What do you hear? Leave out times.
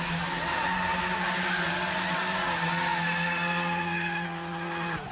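Rally car drifting, its engine held at high revs in a steady note while the tyres squeal and scrub sideways.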